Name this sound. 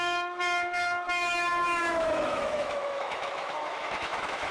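passenger train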